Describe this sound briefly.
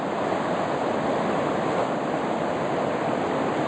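River water rushing over rapids, a steady rush.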